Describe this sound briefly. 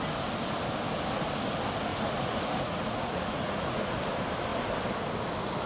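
Waterfall pouring over boulders into a rock pool: a steady, loud rush of falling water.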